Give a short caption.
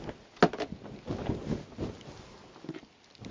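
Irregular crunching footsteps in snow mixed with knocks and thuds of awning poles and camping gear being handled.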